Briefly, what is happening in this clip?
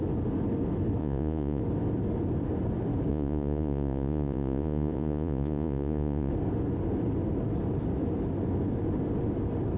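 Steady, even cabin noise of an Airbus A319 in flight, from its jet engine and the airflow past the fuselage, heard from a window seat beside the engine during the descent to land.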